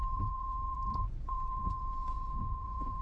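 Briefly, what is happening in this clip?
A car's parking-sensor obstacle warning.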